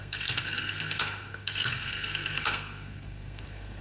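A few light, sharp knocks and clicks, four or five of them about two-thirds of a second apart, faint over room hiss.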